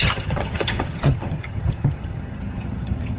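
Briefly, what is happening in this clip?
A short run of sharp clicks and knocks.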